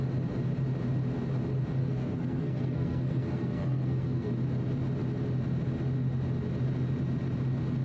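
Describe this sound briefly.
Cabin sound of an ATR 42-600 turboprop airliner taxiing, its twin Pratt & Whitney PW127 turboprop engines and propellers making a steady low drone with a thin high whine over it.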